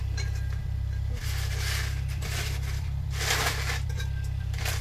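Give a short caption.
A Border Collie licking newborn Irish Wolfhound puppies in their fleece bedding: bouts of wet licking and blanket rustling over a steady low hum.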